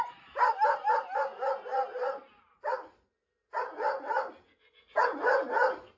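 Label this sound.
dog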